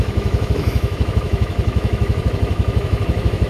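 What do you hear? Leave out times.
Honda Vario 150 scooter's single-cylinder engine idling steadily, with an even, rapid putter.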